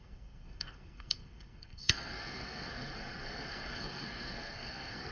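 A small handheld butane torch clicks alight about two seconds in and hisses steadily, its flame heating heat-shrink tubing over a soldered wire joint; it is still hissing at the end. Before it lights, a few faint clicks of wire being handled.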